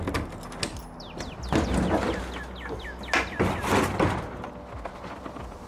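Plastic clicks, knocks and clunks from a Thule Force XL roof cargo box as its lid is unlatched and lifted open, the sharpest click about three and a half seconds in.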